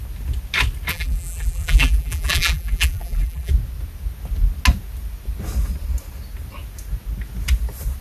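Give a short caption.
Irregular small clicks and rattles of plastic and metal parts as a headrest mounting bracket is fitted and fastened onto a car seat's headrest posts.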